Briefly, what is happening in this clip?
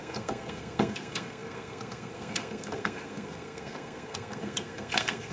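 Scattered light clicks and taps at irregular intervals, from hands working cable connectors, screws and metal parts inside the open chassis of a rear-projection TV, over a faint steady hum.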